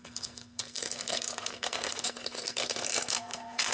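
Clear plastic packaging bag crinkling and crackling in the hands as small resin charms are handled in it, a quick string of small crackles starting about a second in.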